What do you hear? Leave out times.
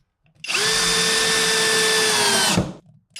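Cordless power drill driving woodscrews into plywood and lumber.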